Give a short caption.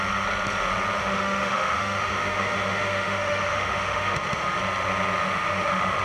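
A few clicks and knocks.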